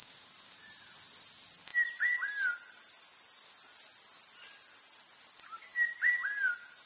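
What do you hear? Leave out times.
Summer woodland ambience.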